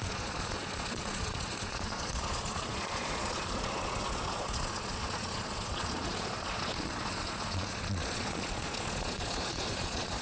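Grilled pork ribs sizzling steadily on a hot serving plate, a soft continuous hiss.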